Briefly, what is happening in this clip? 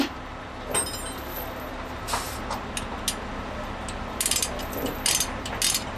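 Heavy steel tie-down chains clinking and rattling as they are pulled and wrapped to secure a load on a flatbed trailer.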